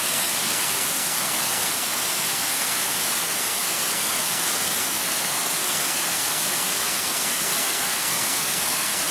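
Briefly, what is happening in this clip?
Tiered waterfall cascading over rock ledges and splashing into a pool below: a loud, steady rush of falling water.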